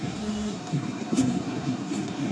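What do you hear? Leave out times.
Stepper motors of a home-made 3D printer, converted to a pen plotter, whining as they drive the pen head across a drawing. It is a low hum that keeps stepping between pitches as the moves change.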